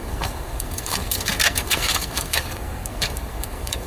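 Irregular sharp clicks and snaps, thickest between about one and two and a half seconds in.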